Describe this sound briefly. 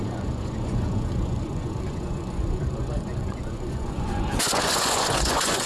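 Tyre and road noise inside a car driving on a wet highway: a steady low rumble.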